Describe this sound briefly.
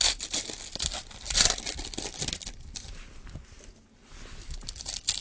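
Foil trading-card pack wrapper crinkling and tearing as cards are handled, in several short rustling bursts.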